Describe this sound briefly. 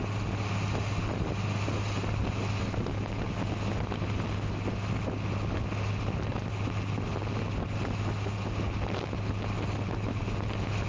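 Small harbour ferry's engine droning steadily, with water rushing along the hull and wind buffeting the microphone.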